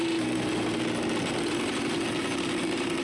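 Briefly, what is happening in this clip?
Quad bike (ATV) engine running at a steady speed while riding on a sandy track, its pitch slowly dipping and rising a couple of times with the throttle.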